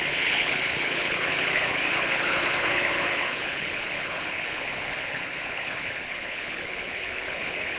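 Automatic scooter being ridden in traffic: a steady rush of engine and road noise that eases slightly about halfway through.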